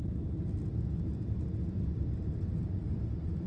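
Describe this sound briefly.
Steady engine and airflow rumble of a jet airliner climbing after takeoff, heard inside the cabin.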